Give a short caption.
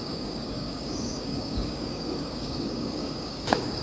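Insects trilling steadily on one high note.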